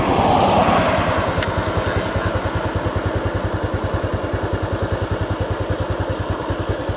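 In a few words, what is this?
vehicle engine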